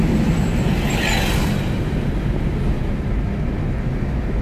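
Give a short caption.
Steady road and engine rumble inside a moving car's cabin.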